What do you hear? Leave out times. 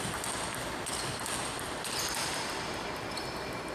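Table tennis balls struck by the bat and bouncing on the table.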